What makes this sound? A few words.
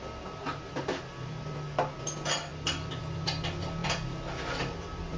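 handling noise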